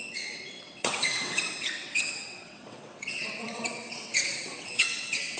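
A badminton rally: sharp racket hits on the shuttlecock, with the players' shoes squeaking again and again on the court floor as they move.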